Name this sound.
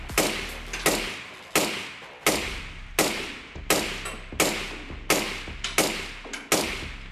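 rifle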